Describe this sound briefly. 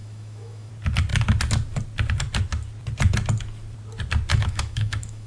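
Typing on a computer keyboard.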